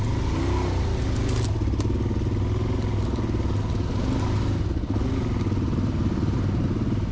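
Dual-sport motorcycle engine running at low speed, a steady low drone whose pitch rises and falls a little a few times.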